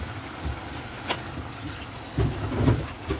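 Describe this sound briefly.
A wooden spoon stirring boiled green lentils in a stainless steel pot, with scattered light clicks and a few dull knocks against the pot.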